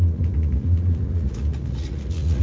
climbing the stairs and taking the lift to the observation deck on the church.
28 October